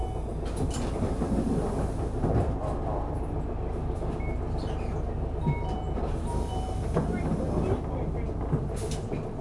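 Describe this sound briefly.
Interior of a city bus on the move: engine running and road rumble heard from inside the cabin.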